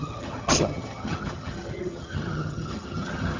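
A single sharp knock about half a second in, then faint, indistinct voices and room noise.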